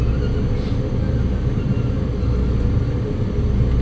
Trains, Arrival Terminal, From the station platform towards the exit
16 August 2016, ~20:00